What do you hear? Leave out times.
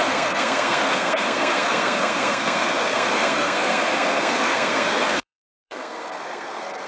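Steady rush of a waterfall and mountain stream pouring over rocks.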